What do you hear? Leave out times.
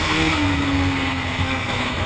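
Dirt bike engine heard from the bike the rider sits on, its pitch rising and falling with the throttle and gear changes.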